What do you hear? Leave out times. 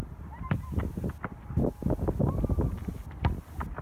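Wind rumbling on a microphone at grass level, with a few sharp thuds of a football being struck.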